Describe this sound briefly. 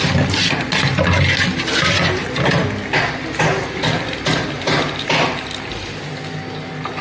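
Raw chicken pieces going into a pan of frying masala, with irregular knocks and scrapes from a wooden spatula.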